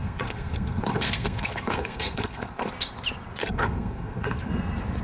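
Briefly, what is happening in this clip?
Basketball bouncing on a court.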